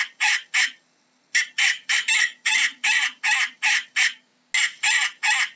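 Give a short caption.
Falcon giving a harsh, repeated cacking call.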